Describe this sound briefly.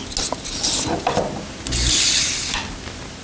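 Thin stainless steel strip being pushed by hand into the groove of a magnetic DRO scale body: a few light clicks.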